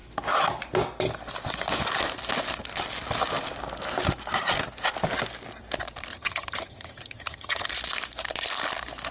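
Foil wrapper of a Topps Tier One baseball card pack crinkled and torn open by hand: a run of irregular crackles and sharp rips, busiest near the end.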